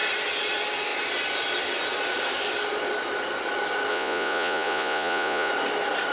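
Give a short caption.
A consist of diesel road-switcher locomotives rolling slowly past on curved track, their wheel flanges squealing against the rail in several steady high tones over the running noise of the units.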